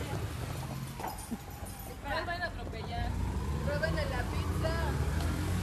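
Indistinct women's voices talking over a steady low rumble.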